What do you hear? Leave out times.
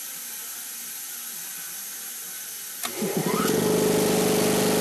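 Steady hiss of compressed air escaping.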